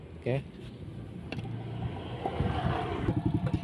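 Motorcycle engine running at idle, a rapid even beat that grows louder from about halfway through.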